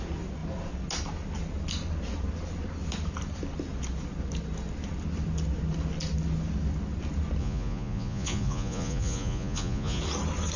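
Close-miked eating of fish curry and rice by hand: chewing and squishy handling of the food, with scattered sharp wet clicks, the loudest about a second in, over a low steady hum.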